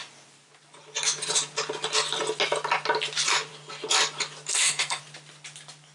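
Light handling noise of hands working small wooden pieces at a workbench: a run of soft scratchy rustles and clicks starting about a second in, with the sharpest click about three quarters of the way through, over a faint steady hum.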